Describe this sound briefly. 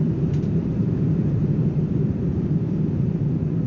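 Steady cabin noise of a Boeing 787-9 airliner in cruise flight: an even, low rush of air and engine noise.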